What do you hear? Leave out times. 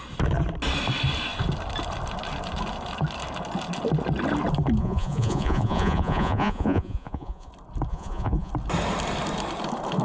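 Scuba diver's regulator exhaust bubbles gurgling and rumbling underwater, in long runs with short breaks.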